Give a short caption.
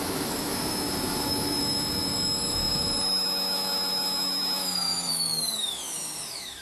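Homemade propane-fired jet engine with an electric-motor-driven 3D-printed centrifugal compressor running at full speed: a steady high-pitched compressor whine over a combustion rumble.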